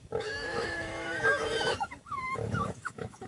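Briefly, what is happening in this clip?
Warthog squealing in distress as African wild dogs attack it.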